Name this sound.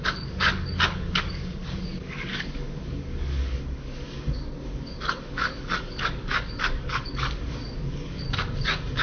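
dog brush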